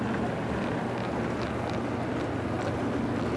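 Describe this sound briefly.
O gauge model train running along the track, its wheels and motor making a continuous rumble that grows louder as it passes close by.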